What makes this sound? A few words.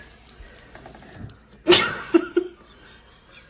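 laughter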